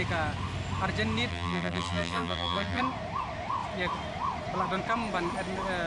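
Emergency vehicle siren with a fast up-and-down wail, its pitch rising and falling a couple of times a second, clearest in the middle stretch.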